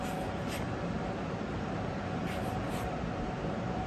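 Magic: The Gathering trading cards being thumbed through by hand: four faint swishes of cards sliding against each other, in two pairs about two seconds apart, over a faint steady hum.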